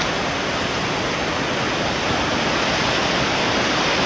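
Steady, even hiss with nothing distinct in it.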